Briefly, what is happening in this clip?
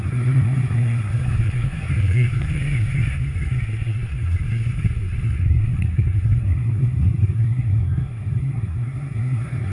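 A 2014 Subaru WRX STI's turbocharged flat-four engine pulls steadily while the car is driven hard on studded tyres over a frozen-lake ice track. The deep drone swells and dips in level with the throttle.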